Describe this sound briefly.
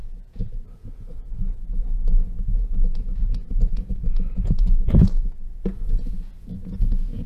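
Handling noise of a folding knife being reassembled on a silicone work mat.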